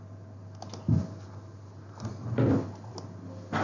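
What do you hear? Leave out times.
A few scattered clicks and soft knocks from a computer mouse and desk.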